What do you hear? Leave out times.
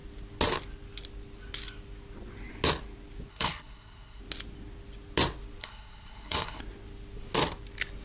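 Australian cupronickel coins clinking one at a time as each is taken off a hand-held stack and dropped onto a heap of loose coins.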